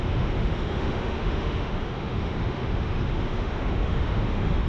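Surf breaking on a shingle beach with wind buffeting the microphone: a steady rushing noise with a heavy low rumble.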